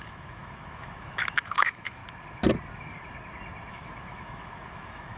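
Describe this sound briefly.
Hands preparing food with a kitchen knife on a tabletop: scattered sharp taps and clicks of the knife, bread and egg, in two clusters.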